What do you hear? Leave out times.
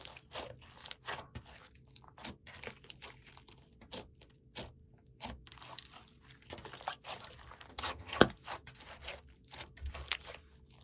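Hands kneading, poking and stretching a thick green slime mixed with small beads, making irregular crunchy pops and crackles as air pockets burst and the beads shift.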